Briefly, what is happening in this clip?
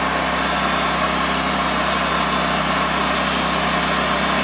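Wood-Mizer LT40 portable band sawmill running steadily, with its Lathe-Mizer attachment turning the log.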